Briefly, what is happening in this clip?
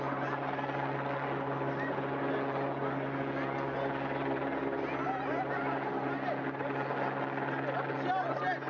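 Helicopter overhead: one steady low drone that does not change in pitch or level, with voices chattering over it.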